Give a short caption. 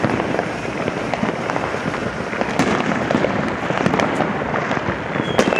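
Many fireworks and firecrackers going off on all sides, a continuous crackle of pops and bangs with a few sharper bangs among them.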